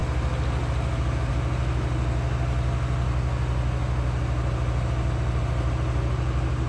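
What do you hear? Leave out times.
A heavy truck engine idling steadily as a low, even hum.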